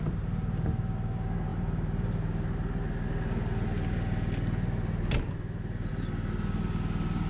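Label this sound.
generator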